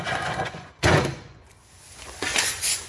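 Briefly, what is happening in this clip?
A lawn tractor mower deck dragged and rattling over a gravel driveway.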